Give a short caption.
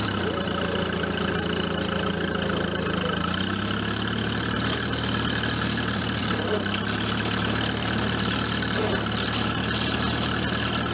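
International Harvester Cub Lo-Boy tractor engine running steadily on a snow-plowing pass.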